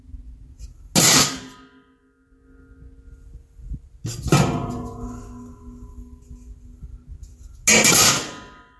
Sound effects > Objects / House appliances
A water bath canning lid open and close.